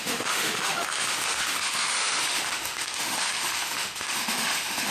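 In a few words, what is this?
firecracker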